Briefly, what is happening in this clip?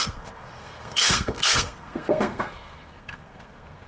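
Power drill with a small twist bit boring pilot holes into birch for hinge screws, the trigger pulsed in about twenty short bursts, each spinning up and back down.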